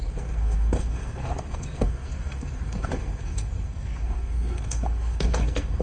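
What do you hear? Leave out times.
Scattered light knocks and taps of hands handling and pressing on a corrugated cardboard model, over a steady low rumble.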